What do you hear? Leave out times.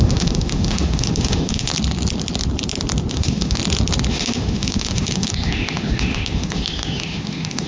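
Campfire of dry sticks crackling.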